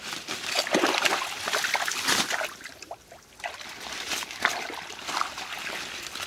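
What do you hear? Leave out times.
Muddy pond water splashing, sloshing and trickling in irregular bursts, with leaves and stems rustling, as water hyacinth plants are torn up and thrown out.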